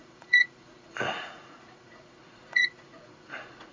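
Davis Vantage Vue weather console beeping twice as its buttons are pressed, short high beeps about two seconds apart, with a short soft noise between them over a faint steady hum.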